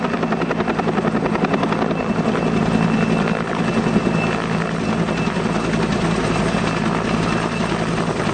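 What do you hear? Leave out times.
Bell 205 (Huey) helicopter hovering overhead while lifting on a longline: a steady rotor and turbine sound with a thin high whine that comes and goes.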